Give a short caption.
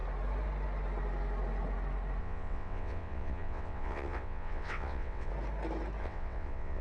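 John Deere tractor's diesel engine running steadily under load as it pulls a pipe-laying ripper through the soil.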